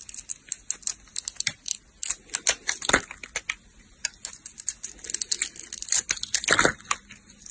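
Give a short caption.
Knife carving bars of soap: a run of crisp scraping crackles and snaps as the blade cuts in and slices and chunks break away.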